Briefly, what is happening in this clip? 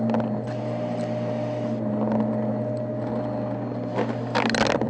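Shark upright vacuum cleaner running over carpet: a steady motor hum and whine, with scattered ticks and crackles as bits of debris are sucked up the nozzle.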